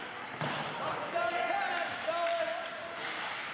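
Ice hockey play in a rink: sharp knocks of sticks and puck against the ice and boards about half a second and half a second in, followed by raised voices shouting for a second or so.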